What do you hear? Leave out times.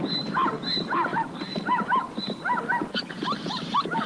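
Wild animal chase.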